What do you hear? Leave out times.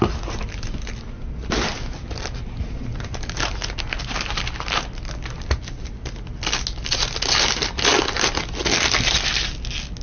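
Trading-card pack wrappers being torn open and crinkled by hand, with cards handled in between.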